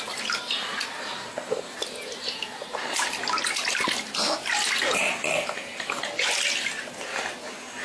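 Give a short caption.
Water splashing in a tub in repeated, irregular splashes.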